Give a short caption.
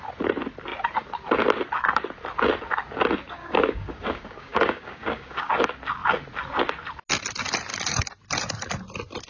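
A person biting and chewing hard ice close to the microphone: rapid, dense crunching with no break.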